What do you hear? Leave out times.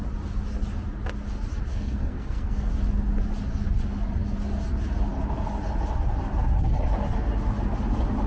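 Motor vehicle engine noise.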